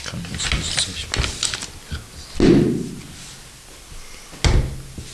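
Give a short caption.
Things being handled and set down on a desk: a run of light clicks and rustles.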